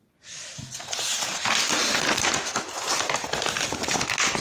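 Paper rustling and crinkling as a sheet is handled and turned over to a fresh page. It starts about half a second in, with sharp crackles throughout.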